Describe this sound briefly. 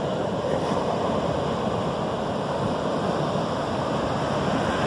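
Ocean surf breaking and washing up the beach, a steady rush of waves, with wind buffeting the microphone.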